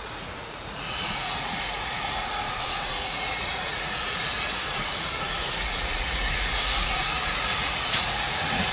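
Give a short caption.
Steam locomotive approaching under power. A rising hiss of steam comes first.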